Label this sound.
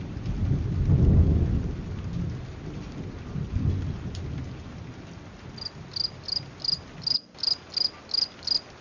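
thunder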